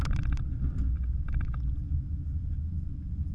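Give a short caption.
Porsche Macan driving off-road, heard from inside the cabin.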